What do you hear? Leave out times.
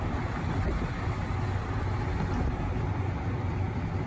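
Steady road noise of a car travelling at freeway speed: tyre and engine noise with a strong low hum throughout.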